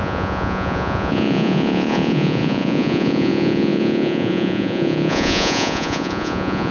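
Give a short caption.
Car-chase soundtrack: a sedan's engine running hard with repeated tyre squeals through turns, and a pursuing police motorcycle's engine.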